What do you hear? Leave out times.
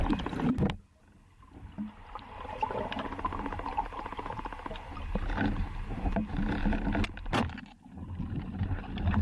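Muffled underwater noise through a waterproof compact camera's built-in microphone: low rumbling water movement and scattered knocks as a diver swims.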